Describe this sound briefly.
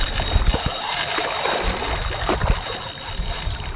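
Spinning fishing reel being worked against a large black drum on the line: gears whirring as it is cranked, with clicking from the reel's mechanism, over a background rush of wind and water.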